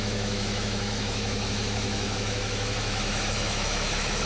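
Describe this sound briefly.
6.7 Cummins diesel pickup engine running hard as a steady deep drone.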